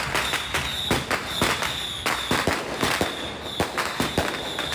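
Firecrackers going off for a procession, an irregular run of sharp bangs several times a second, with a thin high steady tone beneath them at times.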